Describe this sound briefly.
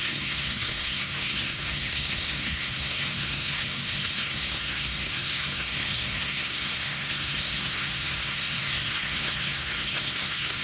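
Chopped onions frying in melted butter in a small skillet.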